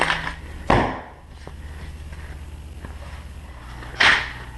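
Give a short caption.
Paper wrapper rustling on a refrigerated biscuit-dough can.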